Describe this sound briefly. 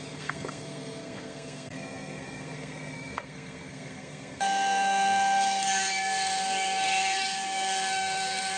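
Woodworking spindle moulders running and cutting wood: a steady motor whine whose pitch sags and recovers as the cutter bites into the board.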